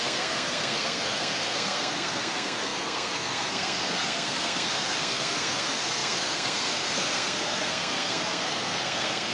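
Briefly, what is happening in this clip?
Rocky river rushing over stones and through white-water rapids.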